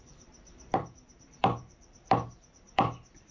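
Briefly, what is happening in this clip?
A hand-held pounding stone striking hard hog plums (amda) on a grinding board to crack them.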